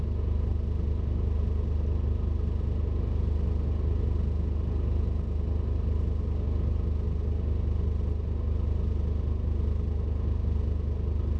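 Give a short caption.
Scania N230UD double-decker bus's five-cylinder diesel engine running with a steady low hum, heard from inside the passenger saloon.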